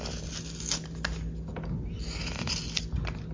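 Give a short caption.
Carving knife slicing shavings off a block of jelutong wood.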